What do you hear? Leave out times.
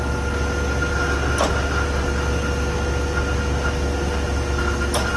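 Hydraulic system of an Okamoto 6" x 18" surface grinder running with a steady hum, spindle still off.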